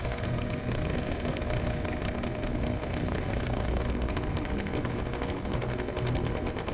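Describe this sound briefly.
HO-scale model train running on its track, heard from close on board.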